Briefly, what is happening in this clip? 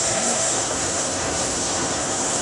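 Marinated steaks sizzling on a ridged cast-iron grill pan over a gas flame.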